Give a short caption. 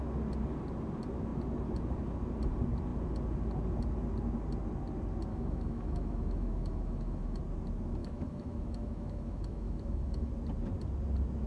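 Honda Civic cabin noise while driving: a steady drone of engine and tyres on the road with a deep low rumble.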